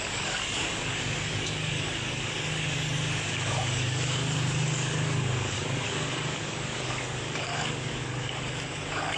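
Floodwater draining into a clogged roadside culvert: a steady low rumble over a constant rushing hiss, the rumble swelling about halfway through. A few soft splashes come as a hand tool rakes debris out of the water.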